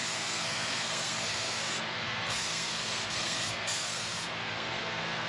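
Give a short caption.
Gravity-feed paint spray gun hissing as polyurethane paint is sprayed in several passes. The hiss cuts in and out as the trigger is pulled and released.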